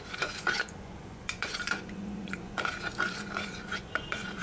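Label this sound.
spoon stirring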